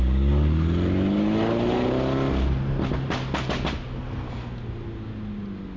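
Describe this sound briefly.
Mini Cooper S F56's turbocharged four-cylinder through a decat straight-pipe Fi exhaust, heard inside the cabin.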